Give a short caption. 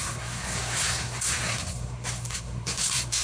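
Irregular light clicks and plastic rattles from a circle-track cat toy with a ball and a feather on a wire, batted by a kitten, over a steady low hum.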